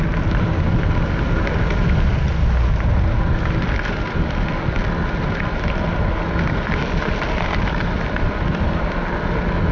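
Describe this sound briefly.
Steady wind buffeting on the microphone of a camera moving along a road, a heavy low rumble with a faint crackle through it.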